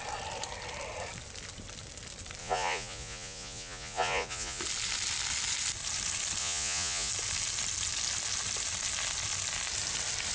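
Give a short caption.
Vegetables sizzling in a grill pan over an open wood fire, with a few sharp knocks of a knife cutting zucchini on a wooden board.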